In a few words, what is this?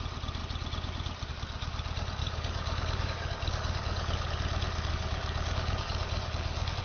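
motorcycle engine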